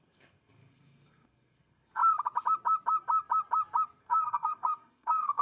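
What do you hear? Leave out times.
Zebra dove calling.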